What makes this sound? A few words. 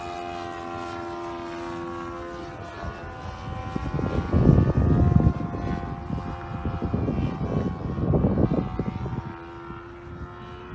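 model airplane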